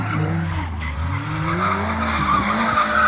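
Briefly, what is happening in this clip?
Cosworth-engined BMW E36 drifting: the engine revs rise and fall again and again as the throttle is worked, with the tyres squealing and skidding on the tarmac.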